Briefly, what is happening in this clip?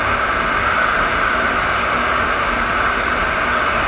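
Steady rush of water pouring over a FlowRider surf-wave machine, its pumped sheet of water running continuously up the ride surface.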